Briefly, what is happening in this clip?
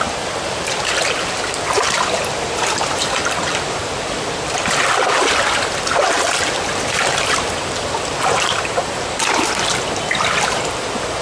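Hands splashing and sloshing in shallow muddy water, with a handful of louder splashes over a steady trickle of water.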